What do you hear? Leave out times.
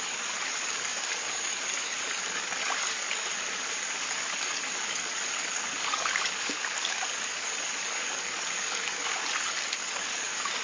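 Water splashing and sloshing as a cassava root is scrubbed and rinsed by hand to wash off the soil, with a few sharper splashes, over a steady rush of flowing water.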